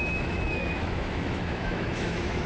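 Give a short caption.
Amtrak Pacific Surfliner bilevel passenger cars rolling slowly past: a steady low rumble of steel wheels on rail.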